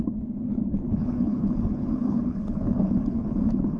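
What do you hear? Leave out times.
Mountain bike descending a dirt trail at speed, heard from a camera mounted on the rider or bike: a steady loud rush of wind on the microphone and tyre rumble, with constant small clicks and rattles from the bike.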